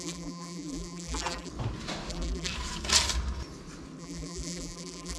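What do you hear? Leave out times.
Gloved hands coating a potato-tuna patty in dry crumbs and setting it down on a parchment-lined baking tray.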